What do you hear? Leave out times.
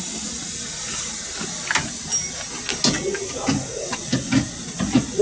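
Gauge hoses clicking and knocking as they are handled at an air conditioner outdoor unit's service valves.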